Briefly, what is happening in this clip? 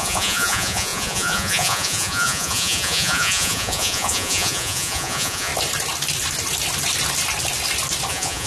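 Rainwater running off a terrace and splashing steadily onto wet ground in light rain, with many small drips scattered through it.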